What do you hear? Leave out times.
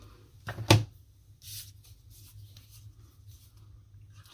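Paper crafting at a work mat: a rubber brayer rubbed over glued paper, two sharp knocks.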